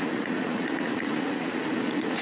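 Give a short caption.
Small cordless electric screwdriver driving self-tapping screws into a plastic window frame.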